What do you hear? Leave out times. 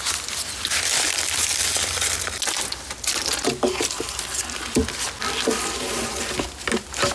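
Moss and damp soil being torn apart and pressed by a gloved hand into the gap between a peeled log and an earth wall: irregular close rustling, tearing and crunching.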